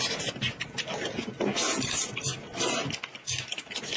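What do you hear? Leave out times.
Noodles being slurped and chewed noisily with chopsticks in close-up.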